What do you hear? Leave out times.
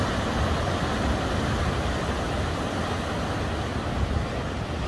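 Ocean surf.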